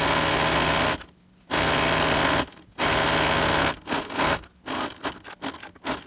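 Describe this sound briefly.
Domestic sewing machine edge-stitching a folded hem in knit fabric: a few short bursts.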